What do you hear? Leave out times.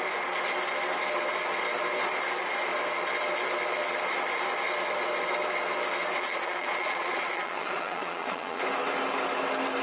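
Metal lathe running and cutting steel, a steady machining noise whose tone shifts abruptly a few times.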